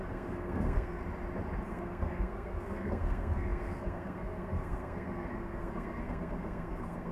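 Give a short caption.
Road and engine noise inside a moving car's cabin.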